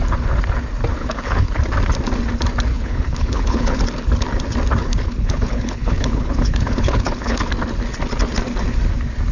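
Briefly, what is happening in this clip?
Mountain bike running fast down a rough trail: wind buffets the microphone as a steady rumble, over constant rattling and clatter from the bike.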